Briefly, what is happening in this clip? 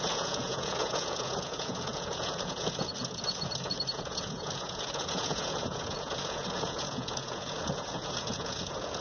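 Heavy rain drumming on a car's roof and windshield, heard from inside the cabin: a dense, steady patter of countless drops.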